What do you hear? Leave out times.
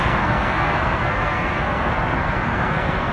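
New York City subway train running across a steel bridge, getting louder as it approaches.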